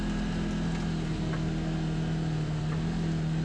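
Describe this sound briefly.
Side-by-side UTV engine running as it drives a rough trail, its pitch rising and falling over and over with the throttle.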